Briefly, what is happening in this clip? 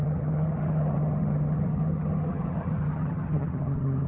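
1991 Honda Accord's four-cylinder engine running hard at racing speed, heard onboard over steady road and wind noise.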